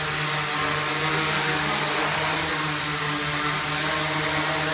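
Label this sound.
quadcopter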